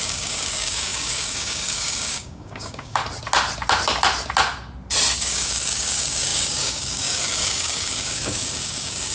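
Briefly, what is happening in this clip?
Hand-held pump-up foam sprayer (Kwazar Venus Super Foamer) spraying foam in a long, steady hiss.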